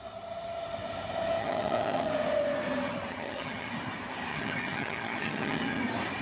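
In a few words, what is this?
train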